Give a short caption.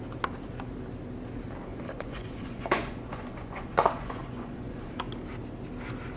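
Handling noise from a graphics card and its cardboard-and-foam box.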